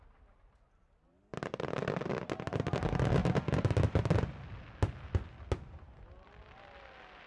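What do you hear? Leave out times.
Aerial fireworks shells bursting: a few quick cracks.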